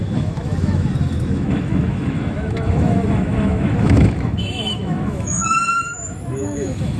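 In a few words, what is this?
bus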